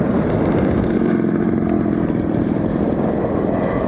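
Propeller engine of a large radio-controlled scale Junkers Ju 87 Stuka model running steadily as the model lands and rolls out.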